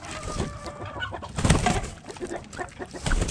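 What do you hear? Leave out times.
Hens clucking in short repeated calls, with sharp knocks and scuffs close to a GoPro strapped to a mini pig's back as she moves around.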